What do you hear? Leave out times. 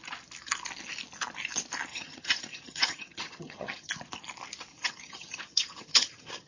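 Close-miked eating of instant noodles in bone broth: irregular wet chewing, slurping and small clicking mouth sounds.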